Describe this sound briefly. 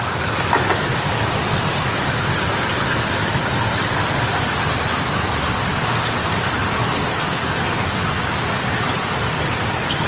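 Steady splashing and trickling of water in a koi pond.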